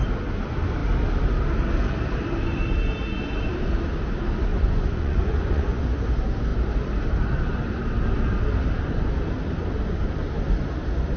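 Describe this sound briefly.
City street ambience: a steady rumble of road traffic with cars passing.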